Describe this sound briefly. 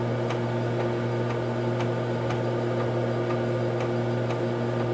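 Heathkit H-47 8-inch floppy drive formatting a disk: the head seeks across the tracks in faint, scattered ticks over a steady mechanical hum.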